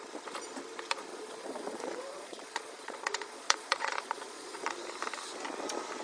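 Scattered small clicks and taps of hand-painting a wooden board with a brush, over a faint steady background.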